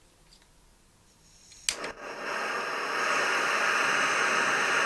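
Fire Maple Fixed Star X2 canister gas stove being lit: a sharp ignition click about one and a half seconds in, then the burner catches and settles into a loud, steady, jet-like rushing of the gas flame.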